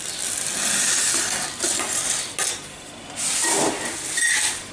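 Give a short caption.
Granular bonsai substrate, a 70-30 mix of akadama and kiryu grit, being poured and scooped into a pot. It makes irregular gritty rattling pours with short pauses and small clicks between.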